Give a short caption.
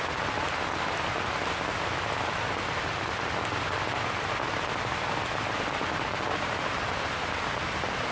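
Steady rain falling, an even hiss of countless drops with small scattered taps and no letup.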